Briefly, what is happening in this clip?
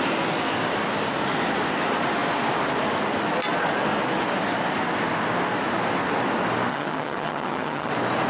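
Busy city street ambience: steady road traffic noise.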